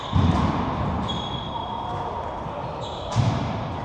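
Sports shoes squeaking and stepping on a wooden badminton court floor between rallies. Two dull thuds, about half a second in and again near the end.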